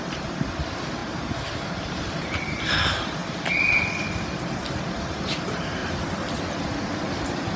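Steady low rumble and hum of a standing electric intercity train at a platform, with two short high beeps about three to four seconds in.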